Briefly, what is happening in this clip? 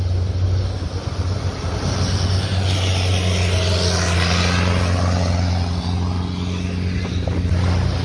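A motorboat's engine runs with a steady low hum while water rushes along the hull.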